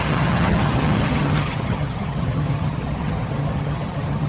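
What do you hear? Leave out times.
Sea waves washing in over shoreline rocks, with wind on the microphone.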